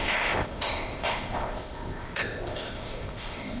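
Spatula scraping caramelized apple pieces out of a bowl onto dough: two short scrapes with a light clink of the bowl, then a single sharp tap about halfway through.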